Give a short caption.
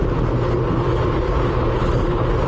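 Steady rush of wind and tyre noise on an onboard action camera on a road bike at racing speed.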